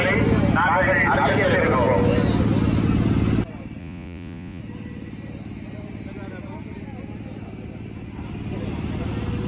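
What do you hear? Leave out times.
Untranscribed voices over a steady low motor hum.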